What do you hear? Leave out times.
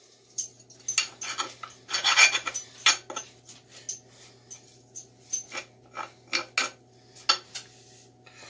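Nicholson four-in-hand file rasp scraping across a wooden axe handle in short, irregular strokes, chamfering off the handle's square corners.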